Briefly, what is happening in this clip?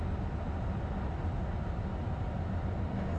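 A 2010 Kinki Sharyo light rail vehicle running along the track.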